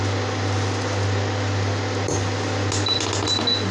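Milk tea boiling in a steel saucepan on an induction cooktop, over a steady low hum. A steel ladle knocks once against the pan about two seconds in, then clinks quickly against it several times, with a brief metallic ring, near the end.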